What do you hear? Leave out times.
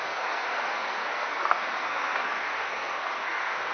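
Steady rush of the Little Miami River's water running through the gorge below.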